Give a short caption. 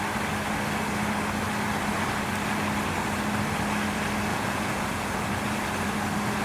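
Steady low mechanical hum over a constant wash of background noise.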